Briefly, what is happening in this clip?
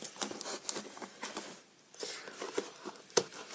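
Cardboard delivery box being torn open by hand: irregular rips, scrapes and crinkles of cardboard and packing.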